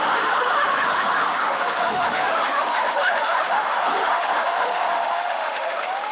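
Studio audience laughing and applauding together in one sustained wave, easing slightly toward the end.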